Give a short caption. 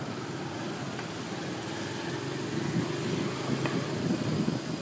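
Small motorcycle engine running at low speed, its pitch rising and falling, with street traffic noise around it.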